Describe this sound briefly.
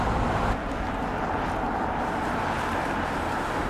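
Volvo S60 Polestar Engineered and its 2.0-litre four-cylinder driving past.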